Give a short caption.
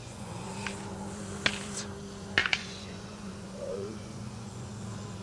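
A steady low hum with several short, sharp clicks scattered through it.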